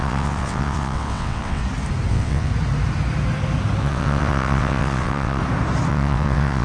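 Road traffic on a busy roundabout: a steady low rumble of cars passing continuously, with no single vehicle standing out.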